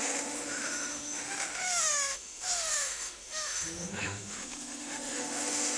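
High-speed dental drill whining as it works on a tooth, its high pitch wavering slowly. Lower sliding tones and a steady low hum run underneath, with brief dips about two and three seconds in.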